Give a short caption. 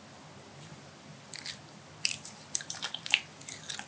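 A Pomeranian eating close to the microphone from a dish of dog-safe black bean noodles and kimchi: runs of quick chewing clicks with short pauses between.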